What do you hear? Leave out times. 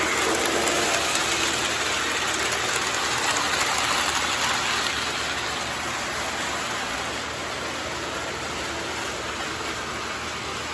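O gauge model train rolling past on three-rail track.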